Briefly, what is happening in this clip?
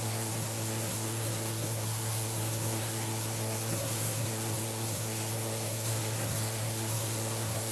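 Pressure washer jet blasting water onto a concrete floor.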